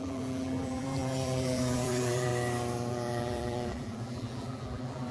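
Two-stroke Rotax Micro Max kart engines buzzing as the karts race round the circuit. The pitch sags slightly, then shifts about three and a half seconds in.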